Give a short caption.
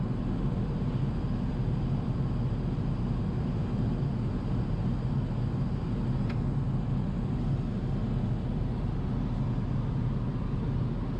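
Steady low rumble of an Airbus A380's cabin in flight: airflow and engine noise heard inside the cabin.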